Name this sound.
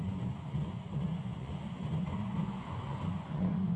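motor scooter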